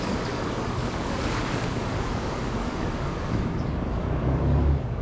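Churning water rushing past a small boat, with wind buffeting the microphone and a low rumble swelling near the end.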